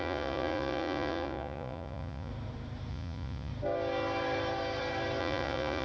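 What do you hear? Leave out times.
Approaching CSX diesel locomotives sound their air horn in the grade-crossing pattern, long, long, short, long, over the low drone of their engines.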